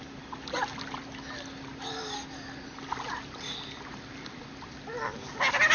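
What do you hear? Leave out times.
Children's short calls and squeals in a swimming pool.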